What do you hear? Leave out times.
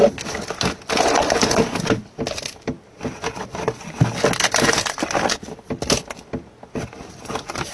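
Crinkling and rustling of cardboard and wrapped card packs as a hockey card box is opened and its packs are pulled out by gloved hands, in irregular bursts with short pauses and small clicks.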